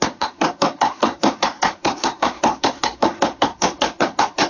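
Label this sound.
knocking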